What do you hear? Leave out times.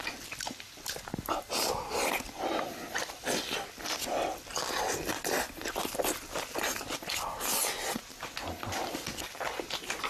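A person chewing food close to the microphone, with many sharp wet smacks and crunches throughout.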